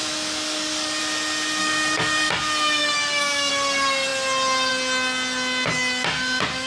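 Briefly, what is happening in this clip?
Sharp knocks of a chisel being struck as it chops out a small pocket in a walnut rail.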